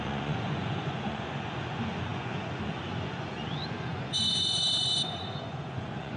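Steady roar of a packed football stadium crowd, with a referee's whistle blown once about four and a half seconds in, a single sharp, high blast just under a second long.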